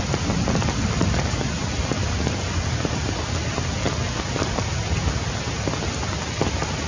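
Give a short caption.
Heavy rain falling steadily on the forest canopy, a dense hiss of rain with many individual drops striking close by.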